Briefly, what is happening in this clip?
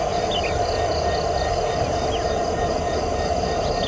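Insects chirping in a fast, even pulse over a steady low drone from two CC 205 diesel locomotives coming slowly round the curve with empty coal wagons.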